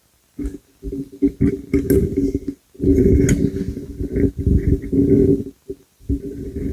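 Microphone handling noise: low rumbling and knocks in irregular bursts as a microphone is moved and positioned on its stand.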